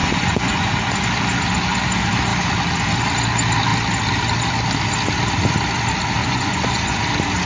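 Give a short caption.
Bizon Z056 combine harvester's diesel engine and threshing machinery running steadily while the combine harvests oats.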